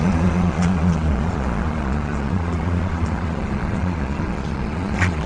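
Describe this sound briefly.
Street traffic.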